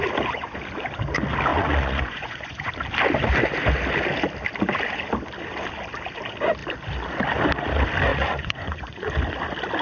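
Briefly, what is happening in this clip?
Water splashing, sloshing and gurgling around a wooden strip-built sea kayak and its paddle as the paddler capsizes and rolls back up. The deck camera goes under water for part of the roll, and the sound drops briefly just before that.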